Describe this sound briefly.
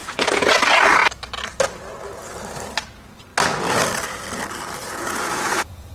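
Skateboard on a concrete ledge: sharp pops and clacks of the board striking the concrete, with stretches of wheels rolling and scraping across it, in several short bursts that break off abruptly.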